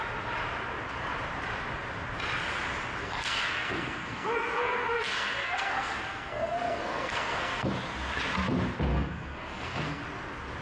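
Ice hockey game: skates, sticks and puck clacking on the ice, with scattered shouts from players. A few loud knocks come about seven and a half to nine seconds in, as play reaches the boards beside the camera.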